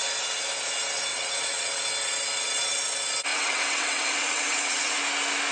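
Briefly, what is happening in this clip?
Evolution R255SMS sliding mitre saw running at full speed and cutting through a softwood board at a 45-degree mitre.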